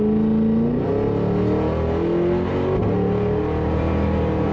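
Cadillac Escalade-V's supercharged V8 at full throttle, heard from inside the cabin. It pulls hard, its pitch climbing and dropping back at each upshift, about three times.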